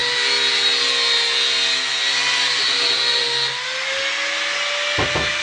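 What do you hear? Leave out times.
Electric angle grinder fitted with a hook-and-loop sanding pad, running steadily while it sands the routed edge of a wooden chair back. Its whine sags in pitch and picks back up several times as it is pressed into the wood.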